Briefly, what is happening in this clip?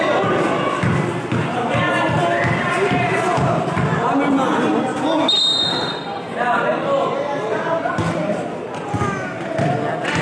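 Basketball bouncing and being dribbled on a concrete court, with spectators and players shouting and chattering throughout.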